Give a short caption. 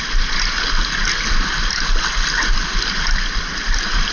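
Small waves lapping and sloshing against shoreline rocks: a steady watery wash with small scattered splashes.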